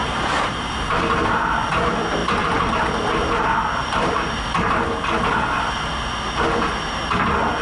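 VR Class Hr1 steam locomotive standing with steam up: a steady hiss with irregular pulsing mechanical strokes, roughly one a second.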